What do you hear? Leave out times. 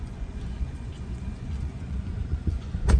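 Low rumble of a car rolling slowly, heard from inside the cabin.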